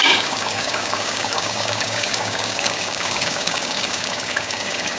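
Par-boiled rice being poured from a steel bowl into a pan of simmering chicken gravy, landing with a soft, even pattering in the wet sauce. A short sharp clink or scrape comes right at the start, and a steady low hum runs underneath.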